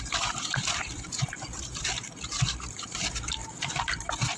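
Wet squelching and irregular small clicks of a plastic-gloved hand squeezing and turning raw chicken pieces in a liquid marinade in a bowl.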